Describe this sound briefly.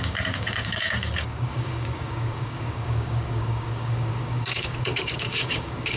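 Light scratching, tapping and handling noises of a wooden block being laid on a grinder cutting disc and traced around by hand.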